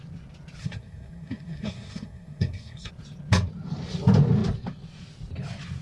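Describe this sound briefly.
Kitchen handling sounds: a frying pan and utensils clattering, with sharp knocks and scrapes.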